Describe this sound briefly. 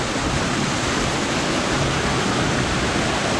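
Wind on the microphone.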